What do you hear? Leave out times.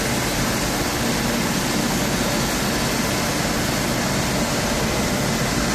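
Mercedes-Benz M119 5.0-litre V8 in a W201 running steadily on a chassis dyno, at a constant speed with no revving, under an even rushing noise.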